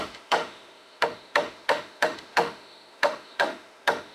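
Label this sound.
machete chopping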